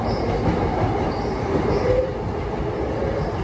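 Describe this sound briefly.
Hankyu 8300-series and 7300-series electric train pulling away.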